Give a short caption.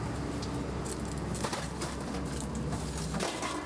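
Scrap metal and empty metal paint cans knocking and clattering as they are handled and loaded into the back of a van, with a bird cooing repeatedly in the background.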